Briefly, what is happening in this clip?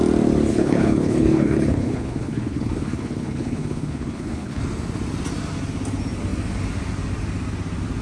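Street traffic noise.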